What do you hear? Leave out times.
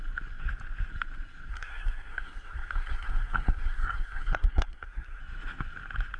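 Mountain bike descending an enduro trail at speed: a continuous rumble of tyres and wind on the microphone with a steady high buzz, broken by frequent sharp clicks and knocks as the bike rattles over rough ground.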